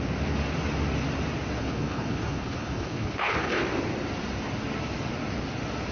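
Steady whir of an air bike's fan as it is pedalled, with two sharp knocks about three seconds in, a quarter of a second apart.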